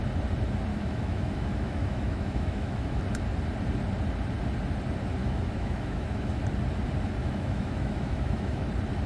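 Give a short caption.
Steady low rumble and rushing-air noise of a Boeing 747 flight deck.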